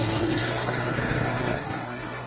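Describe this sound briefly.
Champion STT1170E tracked snowblower's petrol engine running.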